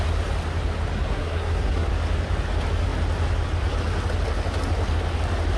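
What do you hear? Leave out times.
Sea water washing steadily over and around shore rocks, a continuous even wash with no distinct wave breaks, under a low rumble of wind on the microphone.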